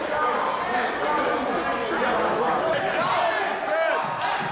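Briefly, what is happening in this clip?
Basketball game sounds in a gym: a ball bouncing on the hardwood floor amid many overlapping voices shouting from players, benches and crowd, echoing in the large hall.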